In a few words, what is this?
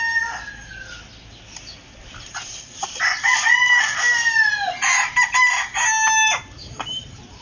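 rooster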